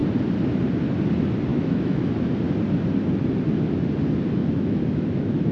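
Steady rushing noise of wind on the microphone mixed with surf from the nearby sea.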